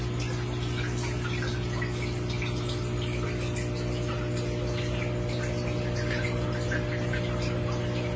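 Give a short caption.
Water dripping and trickling in an aquarium.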